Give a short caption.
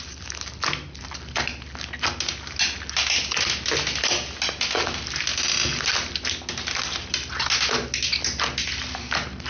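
Hands kneading and squeezing a large mass of glossy slime mixed with clay and makeup, giving irregular sticky pops and crackles as air pockets in it burst. The sounds come in busy spells.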